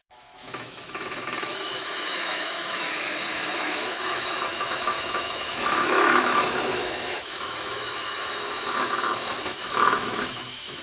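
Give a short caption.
Cordless drill boring through a seasoned pine 2x4 with a large wood bit, cutting slotted holes.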